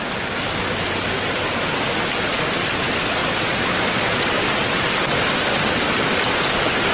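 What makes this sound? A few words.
waterfall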